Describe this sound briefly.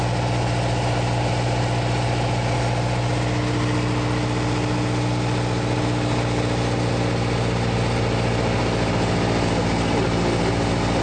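Piper PA-28-181 Archer's four-cylinder Lycoming engine and propeller droning steadily in the cockpit on a night landing approach.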